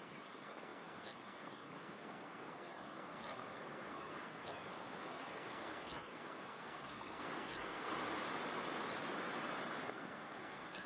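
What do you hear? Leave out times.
Small birds chirping.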